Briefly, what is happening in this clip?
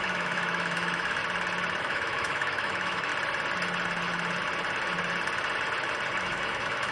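16 mm film projector running: a steady mechanical whir and hiss.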